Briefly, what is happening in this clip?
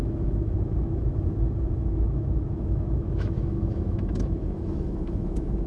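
Fiat Punto running on methane, heard from inside the cabin while driving on a snowy road: the engine runs steadily under a low road and tyre rumble.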